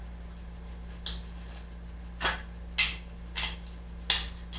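About six small, sharp clicks at irregular intervals, from the parts of a Beyblade spinning top being pulled apart by hand.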